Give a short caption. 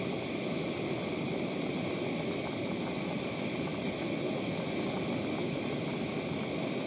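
Portable gas camping stove burner hissing steadily under a pan of water.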